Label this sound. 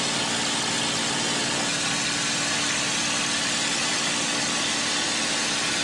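aircraft engine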